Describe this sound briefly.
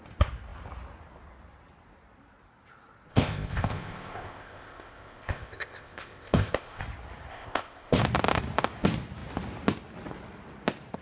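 Aerial fireworks shells bursting overhead.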